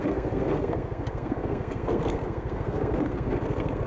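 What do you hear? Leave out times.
Motorcycle engine running while riding over a rough, muddy dirt road, with frequent short knocks from the bumps.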